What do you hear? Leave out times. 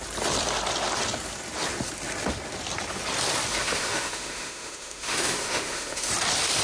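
Large fan-palm fronds rustling and swishing as they are gathered, dragged and stacked in a pile, in waves that swell and fade, with sharp snaps of stiff stems here and there.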